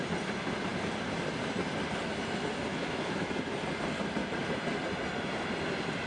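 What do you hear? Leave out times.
Freight train of covered hopper wagons rolling past: a steady rumble and clatter of wheels on the rails, with a faint steady ringing tone.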